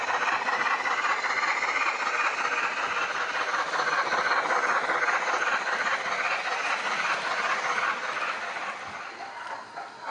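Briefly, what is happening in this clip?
Sound decoder in an OO gauge model of the LNER A4 locomotive Bittern playing steam locomotive sounds through its small speaker.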